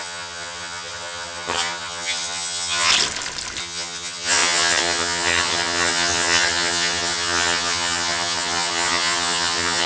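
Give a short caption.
Food sizzling as it fries in a pan.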